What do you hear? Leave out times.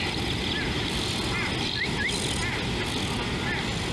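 A steady chorus of insects calling, with short bird chirps now and then.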